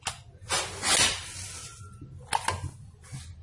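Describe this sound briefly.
Long-nosed utility lighter being clicked to light kindling.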